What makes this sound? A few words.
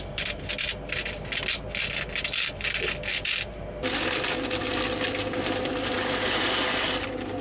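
pouring water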